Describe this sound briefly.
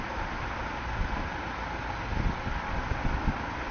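Steady low rumbling background noise picked up by an open microphone, with irregular low thumps scattered through it.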